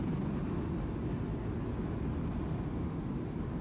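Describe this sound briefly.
Cabin running noise of a Montreal metro Azur (MPM-10) rubber-tyred train: a steady low rumble and hiss.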